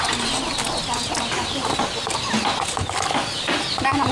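Short clucking animal calls with a few sharp clicks and knocks, the loudest knocks about three seconds in.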